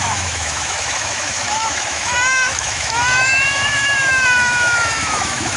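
Shallow stream running steadily over rocks, with children's high voices over it; one long high call carries through the second half.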